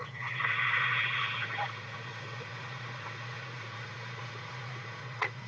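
A long draw inhaled through a dripping atomizer on a vape mod: a faint airy hiss lasting about two seconds. Then a low steady hum and a single sharp click near the end.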